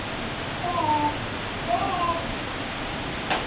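Siamese kitten meowing twice, two short meows about a second apart, each sliding down in pitch.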